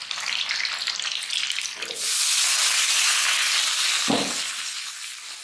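Food frying in hot oil: a steady sizzling hiss that swells about two seconds in, holds, then slowly fades.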